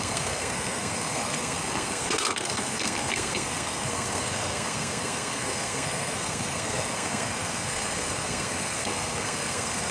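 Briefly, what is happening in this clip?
A small stream flowing with a steady rush of water.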